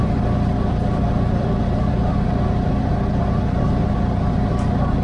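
TTC subway train running along the track, heard from inside the front car: a steady low rumble with a steady high tone over it, and a couple of faint clicks near the end.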